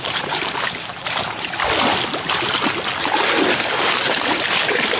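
Footsteps crunching on river gravel, a run of irregular short clicks that grows louder about two seconds in, over a steady hiss of flowing river water.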